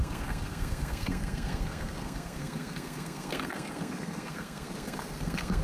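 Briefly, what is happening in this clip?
Water lapping and splashing along a canoe's hull as it moves across a lake, with a few short, sharper splashes.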